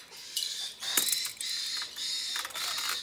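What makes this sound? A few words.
parrot chick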